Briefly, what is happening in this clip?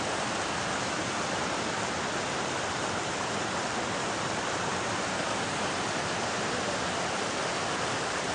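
Mountain river water cascading down a boulder-strewn waterfall.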